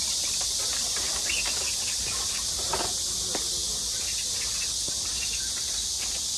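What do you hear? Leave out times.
Dense chorus of insects making a steady, high-pitched hiss, with a low rumble beneath it.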